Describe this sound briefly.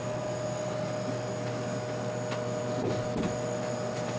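Steady machine hum made of several fixed tones. A few short sharp knocks come through it.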